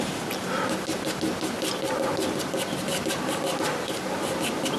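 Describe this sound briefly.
Bristle paintbrush dabbing and scrubbing acrylic paint onto paper: faint, quick taps and scratches in three spells.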